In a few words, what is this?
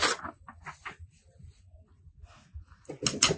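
plastic wrapping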